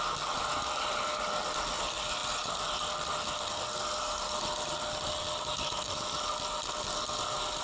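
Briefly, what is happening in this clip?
HO scale model trains running on the layout: a steady mechanical hum of small motors and wheels on the rails, with scattered light clicks.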